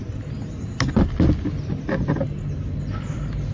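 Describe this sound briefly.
A few sharp clicks and knocks from hand-threading a small nut onto a screw in a plastic cover.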